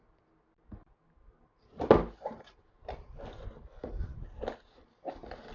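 Cardboard product box being handled on a table: a light knock a little over half a second in, a louder thump about two seconds in, then a run of short scrapes, knocks and rustles as the bubble-wrapped contents are slid out.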